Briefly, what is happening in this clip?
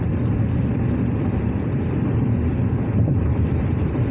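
Steady road noise heard inside a moving car's cabin: an even low rumble that does not let up.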